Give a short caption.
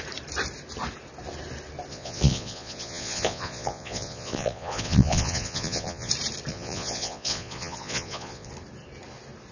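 A dog making short whimpering sounds amid irregular rustling and knocks.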